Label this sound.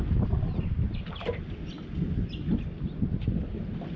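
boat ambience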